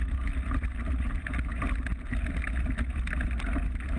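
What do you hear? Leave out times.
Mountain bike riding fast over a loose gravel track, heard from a camera on the bike: a loud, steady rumble of wind buffeting the microphone mixed with the rattle of tyres on gravel.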